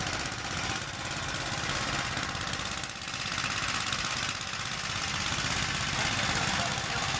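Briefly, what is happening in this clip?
Small Gravely tractor engine running steadily as a custom Gravely grader works a dirt road, with faint voices in the background.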